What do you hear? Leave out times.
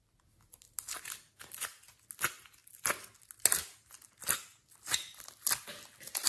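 Glossy slime with soft clay being kneaded, squeezed and stretched by hand, giving a quick, irregular run of sticky clicks and crackles.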